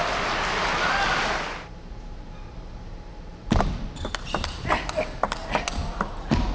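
Crowd noise with voices, then a table tennis rally: the celluloid ball clicking off bats and table in quick succession for about three seconds, followed by the crowd noise rising again as the point ends.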